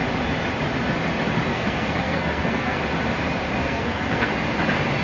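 Autorack cars of a freight train rolling past: a steady rumble of steel wheels on the rails.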